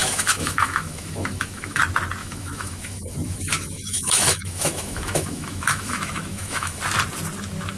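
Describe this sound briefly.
Hard plastic toy train cars being handled and coupled on a plastic track: irregular light clicks, taps and rattles.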